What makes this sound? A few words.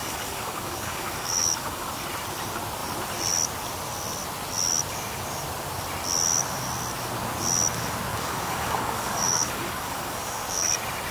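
insect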